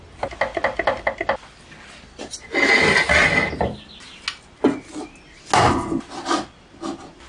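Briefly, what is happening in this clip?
Hand work on antique kerosene stove parts on a wooden bench.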